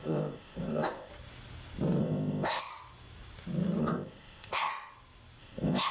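Puppy growling and yapping at its own reflection in a mirror: low short growls mixed with several sharp, high yaps, about eight outbursts in all.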